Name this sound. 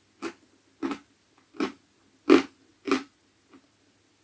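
chalk chewing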